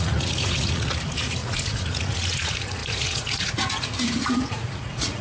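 Water poured over a large tuna head, splashing and dripping as a hand rubs the fish clean.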